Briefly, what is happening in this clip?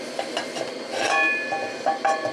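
Aluminium pan on a stove top being wiped with a cloth while hot, spreading the seasoning oil thin: scattered knocks and clicks as the pan shifts on the burner.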